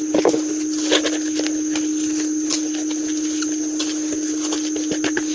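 Scattered soft taps and clicks of hands handling and salting a split, gutted fish on a styrofoam box, over a steady hum.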